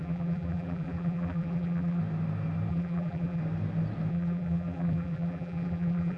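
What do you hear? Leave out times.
John Deere tractor's diesel engine running steadily while plowing snow, heard from inside the cab as a loud, even low drone.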